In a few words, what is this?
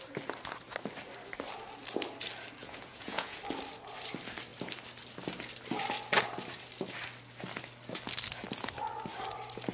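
dog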